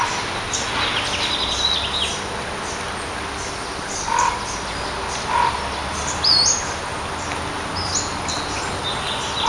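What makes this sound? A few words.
frogs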